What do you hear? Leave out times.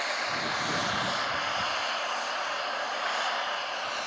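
John Deere 6215R tractor's six-cylinder engine working under load, pulling a 4 m Kuhn/Accord power harrow drill combination with the whir of the power harrow and drill.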